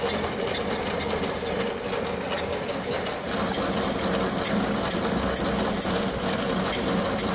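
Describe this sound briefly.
Milling machine running steadily, its toothed form cutter cutting the teeth of a bronze worm wheel.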